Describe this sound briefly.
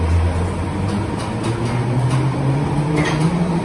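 London Underground 1972 Stock train running.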